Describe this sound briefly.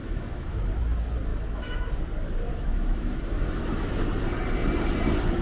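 City street traffic.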